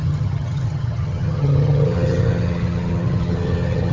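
Toyota Supra Mk4 (A80) straight-six engine accelerating as the car pulls away. The note climbs in pitch about a second in, then holds steady at higher revs.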